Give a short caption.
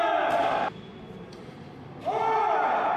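Indoor badminton doubles play in an echoing hall.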